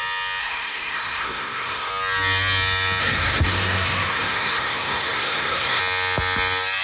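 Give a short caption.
Electric shaver running with a steady motor hum.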